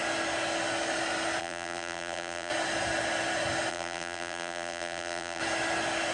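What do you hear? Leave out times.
Handheld craft heat tool running steadily, blowing hot air over freshly applied chalk paste, a constant whoosh with a steady hum underneath.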